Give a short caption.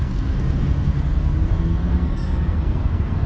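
Road traffic: a steady low rumble of vehicle engines.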